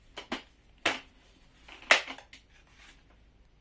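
Sharp clicks and clacks of an AK-style rifle's folding stock and fittings being worked by hand. A quick pair comes about half a second in, a louder clack about a second in, and the loudest about two seconds in.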